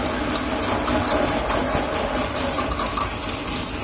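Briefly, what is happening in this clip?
Shower spray running steadily onto a wet boot and the bathtub floor: a continuous rush of water.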